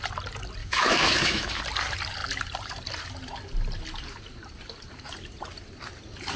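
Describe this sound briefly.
Water running from an outdoor tap and splashing into a glass bowl as something is rinsed by hand.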